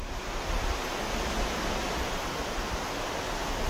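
Steady, deep rushing noise of wind on the microphone, over city street traffic.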